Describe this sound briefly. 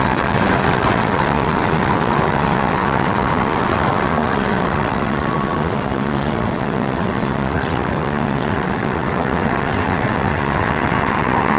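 Steady city street traffic, with heavy vehicles running past: a tanker truck and an articulated city bus among cars.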